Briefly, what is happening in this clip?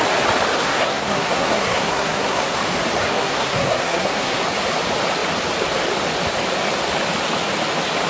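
Steady rush of a tall mountain waterfall and the shallow, rocky stream it feeds, with water splashing over stones.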